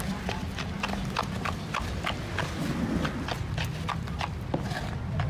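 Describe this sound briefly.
Metal spoon clicking and scraping against a plastic bowl as egg yolks are stirred into flour, in quick irregular taps.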